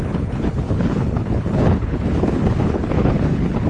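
Wind buffeting a microphone moving at cycling speed: a loud, irregular low rumble, with a few faint ticks.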